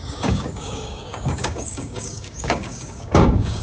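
A few short, dull thumps about a second apart, the loudest about three seconds in.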